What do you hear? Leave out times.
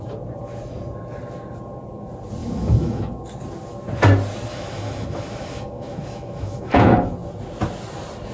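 A handful of separate knocks and clunks of a bathroom vanity cabinet door and toiletries being handled.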